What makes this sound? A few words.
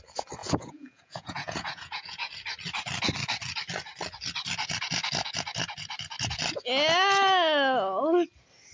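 dog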